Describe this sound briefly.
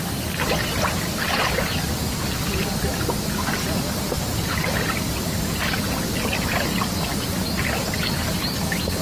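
Shallow muddy water sloshing and splashing in small irregular bursts as someone wades and feels through it by hand, over a steady low background noise.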